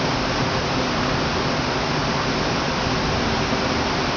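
Underground subway platform ambience: a steady, even rushing noise that holds the same level throughout, with no distinct events.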